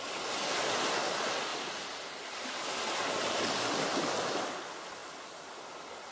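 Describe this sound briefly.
Small waves breaking and washing up a pebble beach.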